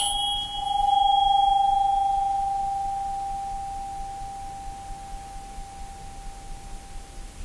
METLImpt Sai Weapon Foley Long Ring, Harmonics
I recorded my Sai to get a variety of metal impacts, tones, rings, clangs and scrapes.
impact, metal, strike